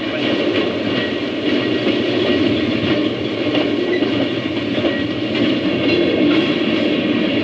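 HO scale model freight cars rolling past on the track: a steady running rumble with light clicking of the wheels over the rail joints.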